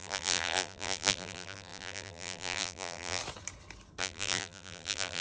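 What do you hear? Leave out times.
A clear cellophane sleeve and paper packaging crinkling and rustling as hands open and handle a packet of stickers, in dense, irregular crackles that come and go.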